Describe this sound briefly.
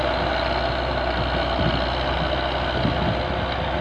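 Massey Ferguson 390 4WD tractor's diesel engine running steadily under load while it drives a rear-mounted rotary tiller, with a steady high whine above the engine note.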